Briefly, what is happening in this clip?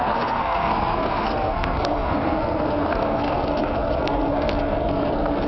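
A bicycle's knobby tyre rolling fast on asphalt beside traffic, heard from a camera mounted at the wheel: a steady loud rush of tyre and wind noise.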